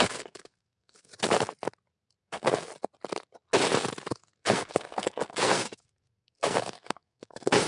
Sound effects > Human sounds and actions
Footsteps in snow. First part is recorded in deeper snow, second part is thinner, frosty snow. The recording contains continuous walking, running, slow individual steps (easier to cut), and also jumping/landing in snow. A few stumbles, slides are also recorded.
footsteps, running, snow, walking